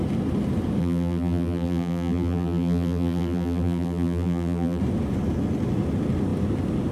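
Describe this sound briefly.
Steady low roar inside the cabin of a climbing Airbus A320: jet engine and airflow noise heard from a window seat beside the wing, unchanging throughout.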